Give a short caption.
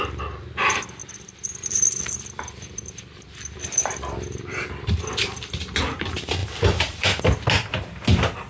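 Domestic cat purring close by.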